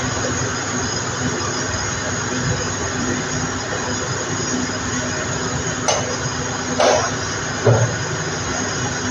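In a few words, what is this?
plastic casing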